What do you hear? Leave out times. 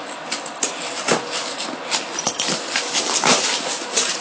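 Handling noise from a VHS tape and its packaging being unpacked: rustling with scattered sharp clicks and knocks.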